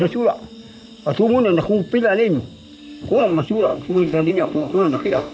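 An elderly man's voice praying aloud in his own language, in three phrases with short pauses between, over a steady background of crickets.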